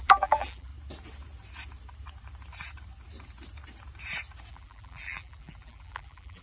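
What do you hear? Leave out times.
Toothless groundhog gumming chopped salad from a plastic bowl.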